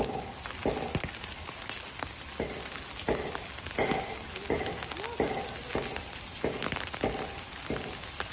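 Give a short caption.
Steady rain, with heavy drops striking a hard surface close by in irregular sharp taps.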